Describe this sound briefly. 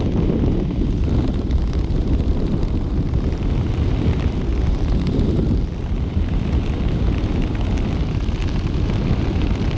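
Loud, steady wind buffeting a skydiver's camera microphone as air rushes past.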